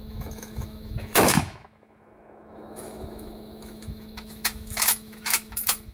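A single scoped rifle shot about a second in, the loudest sound by far. A few seconds later come several quieter sharp clicks.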